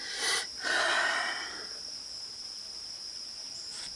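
A person's quick breath in, then a longer, louder breath out that fades over about a second, like a sigh or a puff of air. A steady high insect drone runs underneath.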